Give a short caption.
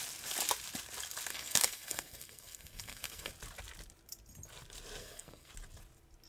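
Plastic bubble wrap crinkling and crackling as it is pulled open by hand to free a padlock.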